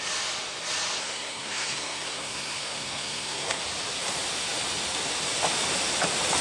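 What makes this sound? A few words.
steam train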